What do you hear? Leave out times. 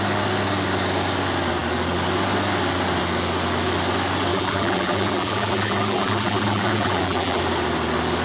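Heavy truck diesel engine running steadily.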